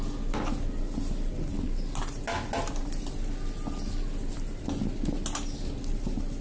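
A hand mixing a wet coating of flour and red spice paste in a steel pan, with scattered sharp clinks against the metal, two close together near the middle.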